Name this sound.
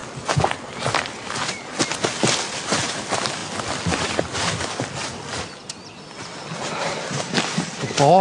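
footsteps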